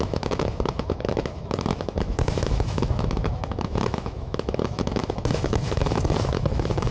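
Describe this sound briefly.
A fireworks barrage: many aerial shells bursting in quick succession, the bangs overlapping into a dense, continuous stream of booms and crackling.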